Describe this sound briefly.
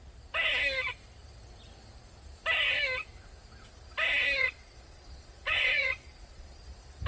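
Eastern gray squirrel crying over and over.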